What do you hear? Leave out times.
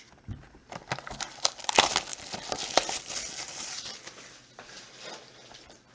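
Hands opening a trading-card box and handling the foil-wrapped pack inside: irregular rustling, crinkling and clicks of cardboard and foil.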